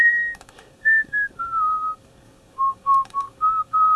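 A person whistling a short, idle tune of clean held notes, starting on a long high note and stepping down to lower ones, with a few computer mouse clicks in between.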